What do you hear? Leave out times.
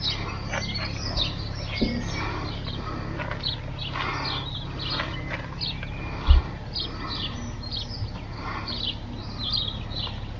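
Songbirds chirping and singing all through, over a steady low hum and a person's breathing close on the microphone.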